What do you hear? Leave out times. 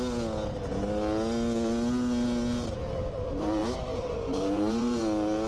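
Beta 300RR two-stroke single-cylinder enduro bike engine being ridden hard, its revs rising and falling over and over as the throttle is worked.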